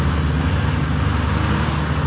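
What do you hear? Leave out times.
Toyota LandCruiser 4WD engine running under load in deep mud, revving up and back down several times.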